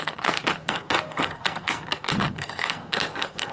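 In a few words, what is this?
snack packet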